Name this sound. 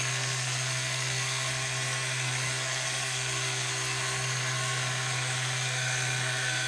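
vibrating tool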